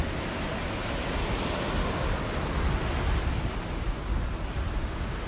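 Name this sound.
ocean surf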